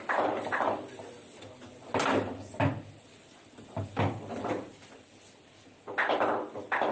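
Foosball table in play: sharp knocks of the ball struck by the figures and of the rods, a few spaced hits and then a quicker run of knocks in the last two seconds.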